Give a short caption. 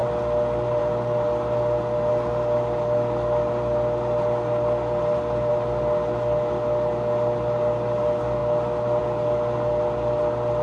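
GE GTW465 top-load washing machine spinning its tub at speed: a steady motor whine made of several constant tones over a low hum, with no stop-start of agitation.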